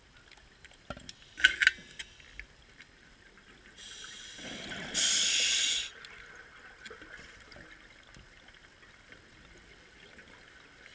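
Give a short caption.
Scuba diver breathing through a regulator underwater.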